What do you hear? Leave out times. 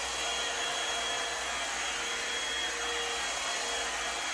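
Britânia hot air brush (a brush-style hair dryer) running steadily, blowing air as it is pulled through wet hair, with a faint steady motor whine under the rush of air.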